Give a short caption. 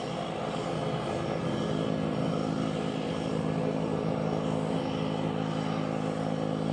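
ATR 72-600's Pratt & Whitney PW127M turboprop engines running as the airliner taxis on the runway, a steady propeller drone made of several held tones.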